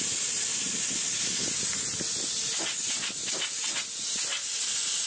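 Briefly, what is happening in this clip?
High-pressure polyurea spray gun hissing as it sprays the coating.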